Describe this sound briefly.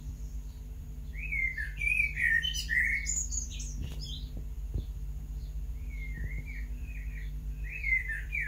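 Male common blackbird singing.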